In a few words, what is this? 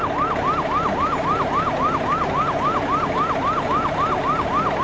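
siren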